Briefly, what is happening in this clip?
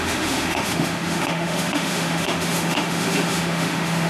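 Kitchen knife chopping on a plastic cutting board.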